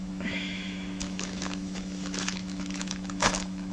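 Plastic product packaging being handled: faint, scattered crinkles and rustles, one a little louder near the end. A steady low hum runs underneath.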